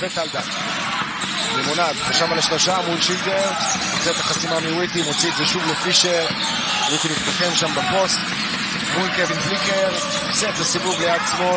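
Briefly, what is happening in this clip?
Arena sound of a live basketball game.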